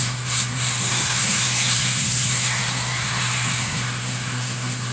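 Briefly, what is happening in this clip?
Airbrush spraying thinned primer: a hiss of air and paint that swells and eases as the trigger is worked.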